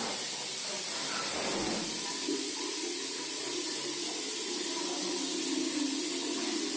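Overhead rain shower head running: a steady hiss of water falling from the wide head onto the shower floor.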